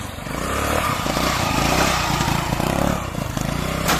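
Small single-cylinder engine of a gearless automatic scooter running under throttle while held in a wheelie, its note wavering and rising and falling with the throttle.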